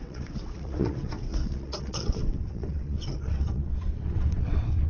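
Wind buffeting the microphone on an open boat at sea, a steady low rumble, with a few short sharp knocks and clicks about two, three and five seconds in.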